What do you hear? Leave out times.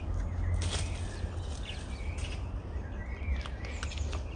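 Outdoor ambience: small birds chirping now and then over a steady low rumble.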